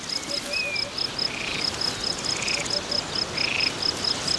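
Evening insect and frog chorus: a cricket chirps steadily at about five chirps a second while frogs call roughly once a second, with a brief bird whistle about a second in.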